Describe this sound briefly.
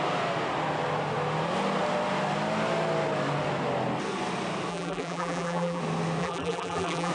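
An off-road 4x4's engine running hard, its revs rising and falling again and again over a steady rushing noise.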